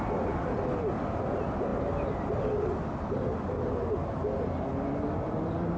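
A pigeon cooing, a run of soft repeated hooting notes over steady outdoor background noise. About four and a half seconds in, a low drawn-out tone comes in and rises slowly in pitch.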